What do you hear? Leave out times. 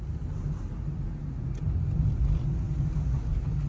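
Low, steady rumble of a small car's engine and tyres, heard from inside the cabin while it drives.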